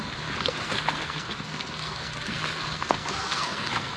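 Water lapping and trickling around the boat and the shoreline rocks, with scattered small clicks and knocks and a faint steady low hum.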